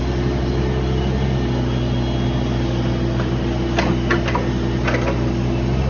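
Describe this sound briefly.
Kubota KX41-3V mini excavator's three-cylinder diesel engine running steadily, its pitch stepping up and down several times as the hydraulics take load while the arm and bucket work.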